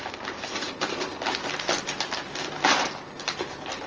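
Wrapping paper and cellophane rustling and crinkling as presents are unwrapped, in a dense run of crackles with a louder rustle about three seconds in.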